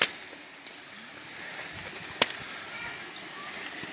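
Steady rush of a rain-swollen creek, with two sharp knocks about two seconds apart.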